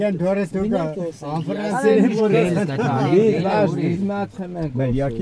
Erablur, Arménie - Farmers and the terrible Samo
A violent storm went on us. We saw a 4x4 car driving, the owner was searching us. In aim to protect us from the rain, he placed us in a small caravan, inside we were 11 persons ! It was so small that my feet were on another person. As Armenia is like this, these farmers shared with us vodka, cheese, tomatoes, cognac and coffee. This is the recording of the time we spent with them. The terrible farmer called Samo is speaking so loud ! It's a very friendly guy.
Armenia